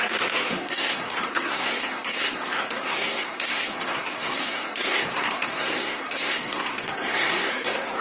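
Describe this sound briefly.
Heidelberg platen printing press running.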